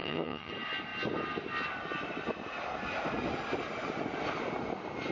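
Twin-jet Airbus A319 running its engines at takeoff power on the takeoff roll: a steady rumbling roar with a high fan whine that drops slightly in pitch as it passes.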